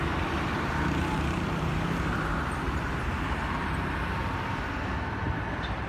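Steady hum of city traffic from the street below, with a single sharp knock near the end.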